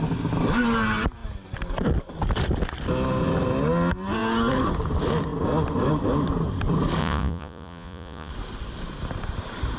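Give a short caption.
Freestyle stand-up jet ski engines running hard on the water, the pitch rising and falling with the throttle.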